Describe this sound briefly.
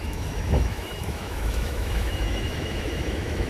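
Car driving slowly over a rough gravel road, heard inside the cabin: a low rumble of tyres and engine that grows louder.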